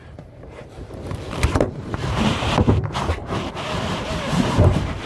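An RV refrigerator being walked out of its wall cabinet: its metal body scrapes and rubs against the opening, with two sharp knocks about two and three seconds in.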